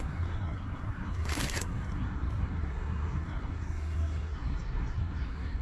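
A steady low rumble with a short burst of noise about one and a half seconds in, and a bird calling a quick run of about six falling chirps near the middle.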